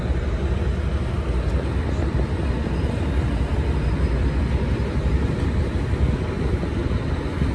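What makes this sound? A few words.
bus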